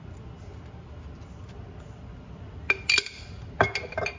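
Metal spoon clinking against a glass jar: five or so sharp, ringing clinks in two quick groups, starting about two and a half seconds in.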